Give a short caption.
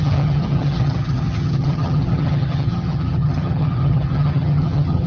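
Engine of a moving passenger vehicle running steadily with a low drone, mixed with the hiss of tyres on a wet road, heard from aboard.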